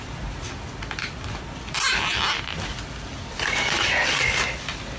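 Nylon cable ties being pulled tight through their locking heads: a short scratchy zip about two seconds in and a longer one near four seconds, with a few faint clicks before.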